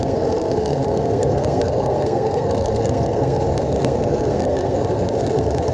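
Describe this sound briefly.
Stick (shielded metal arc) welding arc burning overhead with a low-hydrogen electrode while a cap-pass stringer bead is run. The sound is steady and unbroken, the sign of one continuous bead laid without a restart.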